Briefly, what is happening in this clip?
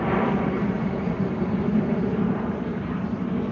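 A steady engine rumble that goes on throughout.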